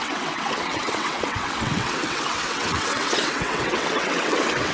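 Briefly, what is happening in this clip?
A small rocky creek running, a steady rush and babble of water, with a few faint knocks and thumps over it.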